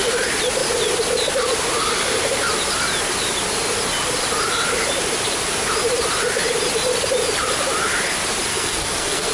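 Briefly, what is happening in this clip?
Black grouse males at a lek: a continuous low bubbling coo.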